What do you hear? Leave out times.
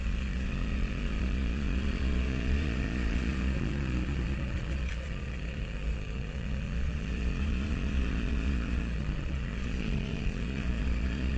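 Four-stroke enduro motorcycle engine under way.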